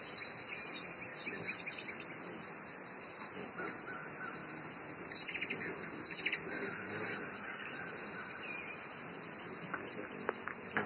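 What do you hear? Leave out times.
A steady, high-pitched insect chorus of crickets or katydids.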